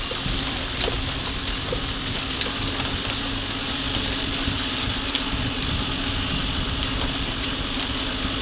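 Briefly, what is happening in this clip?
Off-road vehicle driving along a rough dirt bush trail: a steady engine drone with a constant hum, and scattered light clicks and rattles from the vehicle and the track.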